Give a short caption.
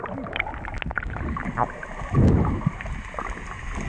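Water splashing at the waterline as a freediver ducks under.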